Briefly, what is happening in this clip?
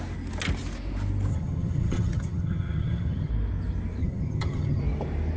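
Low steady rumble of a vehicle heard from inside the Mercedes cab, typical of an idling engine, broken by a few sharp clicks and knocks.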